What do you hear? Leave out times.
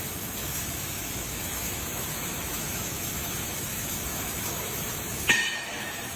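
Robotic wire-fed (MIG) welding arc giving a steady hiss.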